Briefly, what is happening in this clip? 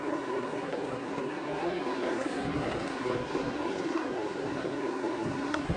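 Steady motor drone holding several constant low tones and one higher hum.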